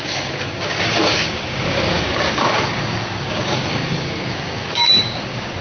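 Metal tools and parts clinking and knocking three times against an auto-rickshaw engine's clutch side during disassembly. The sharpest clink comes about four and a half seconds in and rings briefly, over a steady background hum.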